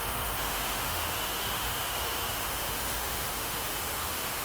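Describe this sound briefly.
Steady outdoor backyard ambience with a low rumble underneath.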